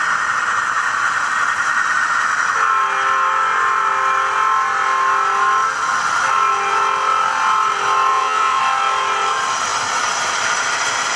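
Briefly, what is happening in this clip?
ESU LokSound decoder in an HO scale NR Class model locomotive playing a General Electric diesel-electric engine sound, steady throughout.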